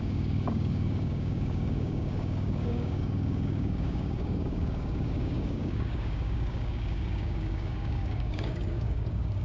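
Harley-Davidson V-twin motorcycle engine running steadily at cruising speed, heard from the saddle with wind rushing past. A drum beat comes back in faintly near the end.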